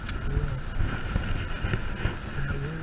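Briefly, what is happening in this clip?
Wind buffeting a GoPro's microphone, a rumbling, fluctuating noise, with a few faint clicks.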